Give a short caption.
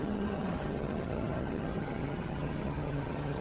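Manitou telehandler's diesel engine running, heard from inside its cab, its speed rising and falling now and then as the boom works, with occasional clicks and knocks.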